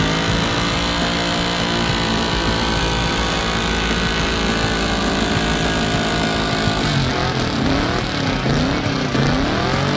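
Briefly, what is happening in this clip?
V8 car badged 5.0 doing a stationary burnout: the engine revs climb, hold high and steady while the rear tyres spin and squeal.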